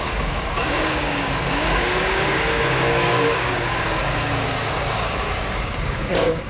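Motor vehicle engine running close by over a loud rush of noise, its pitch rising and falling as it revs, with a brief knock near the end.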